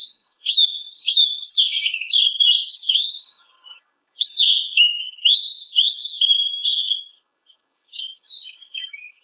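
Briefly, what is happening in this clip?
Yellow-legged thrush (sabiá-una) singing: quick runs of high, clear warbled notes in two bouts.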